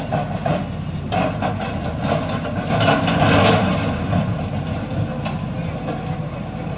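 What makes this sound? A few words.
excavator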